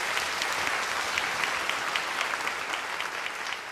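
Audience applauding, a dense wash of many hands clapping that eases off slightly near the end.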